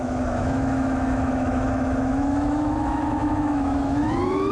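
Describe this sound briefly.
Five-inch FPV racing quad's four 2400kv brushless motors and propellers whining steadily.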